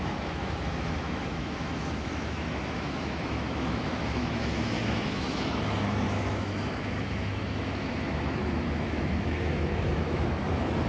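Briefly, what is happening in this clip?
Steady low rumble of an Airbus A320's jet engines on final approach, heard from the ground and mixed with road traffic noise.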